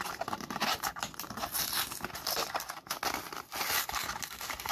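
Packaging of a trading-card mystery pack being torn open by hand: irregular crinkling and ripping, with the sharpest rip near the end.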